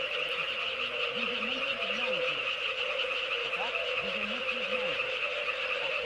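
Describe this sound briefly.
A dense chorus of many frogs calling at once from the lake, a steady mass of lower and higher-pitched calls.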